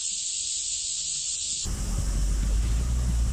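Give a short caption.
Insects buzzing steadily in the bush.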